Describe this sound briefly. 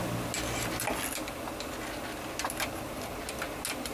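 Irregular sharp metal clicks and taps from pliers knocking against the 48RE transmission's valve body and linkage while reaching for a rod.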